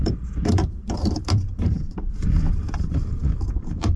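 Clicks and knocks of plastic as a gauge trim ring is handled and pressed onto a dashboard instrument pod, with one sharp click about four seconds in, over a low steady rumble.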